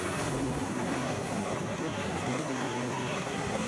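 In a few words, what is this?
freight train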